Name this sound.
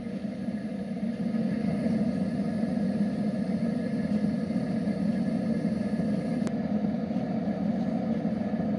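sound machine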